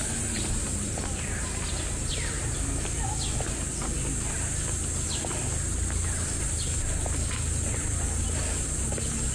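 Birds calling in short, falling high notes, a few every couple of seconds, over a steady low rumble and a steady high hiss.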